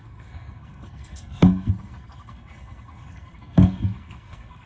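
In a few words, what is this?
sledgehammer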